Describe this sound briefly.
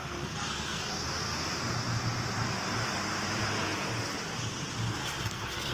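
Engine drone and road noise from inside an open-sided passenger vehicle driving through city traffic.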